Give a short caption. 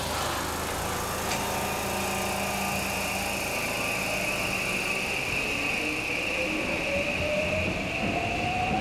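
Hokushin Kyuko Railway 7000 series electric train pulling away.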